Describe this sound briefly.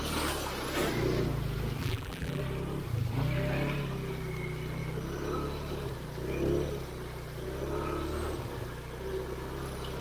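Vehicle engine running and changing speed, revving up now and then.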